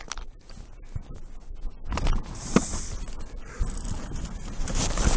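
Irregular crunching scuffs and thumps in snow around a fallen dirt bike, over a low rumble of wind on the helmet-camera microphone.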